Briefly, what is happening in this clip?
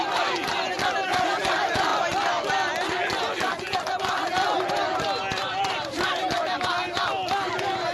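A crowd of student protesters shouting slogans together, many voices overlapping in a loud, continuous din.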